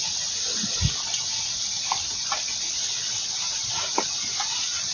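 Steady high hiss of outdoor background with a thin steady high tone, broken by a few faint short clicks and brief chirps, one low thump about a second in.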